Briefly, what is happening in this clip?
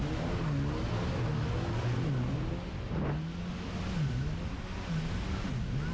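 Jet ski engine running at speed, its pitch dipping and climbing again and again as the throttle is worked through turns. A steady rush of water spray runs under it.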